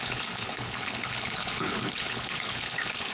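Battered catfish nuggets deep-frying in hot peanut oil: a steady crackling sizzle. A single sharp click stands out about one and a half seconds in.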